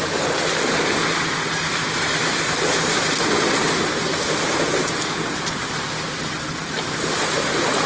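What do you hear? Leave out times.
Sea waves washing and breaking on a rocky shore, swelling and easing, with wind buffeting the microphone.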